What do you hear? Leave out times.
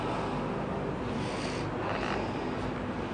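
Steady indoor room noise with a faint ventilation-like hum, broken by a few small scattered clicks and rustles of handling and movement.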